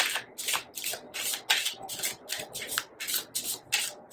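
A deck of tarot cards being shuffled by hand: a steady run of crisp card swishes, about three a second.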